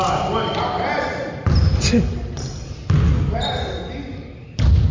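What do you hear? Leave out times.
Basketball bouncing on a hardwood gym floor during play, repeated knocks that echo in the large hall, mixed with players' indistinct voices.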